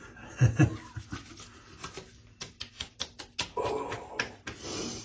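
Hands quickly patting aftershave onto a freshly shaved face and neck: a run of short sharp pats, about five a second. Near the end comes a drawn-out "ooh" and a sharp breath as the aftershave stings the skin.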